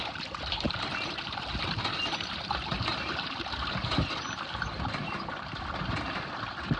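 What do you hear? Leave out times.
Rusty iron hand pump being worked, its piston rod clanking in rhythmic strokes.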